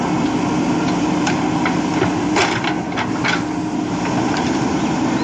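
JCB 3DX backhoe loader's diesel engine running steadily under load while the backhoe digs soil, with a cluster of sharp knocks about one and a half to three and a half seconds in.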